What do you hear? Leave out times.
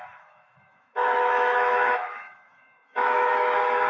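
Railroad crossing wayside horn sounding the crossing signal: a long blast, a short one and another long one, each a steady multi-tone chord that stops abruptly. It sounds in a false (phantom) activation, with no train at the crossing.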